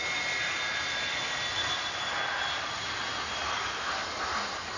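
Jet engines of a Spirit Airlines airliner running on the runway: a steady rush of noise with a high whine that fades over the first few seconds.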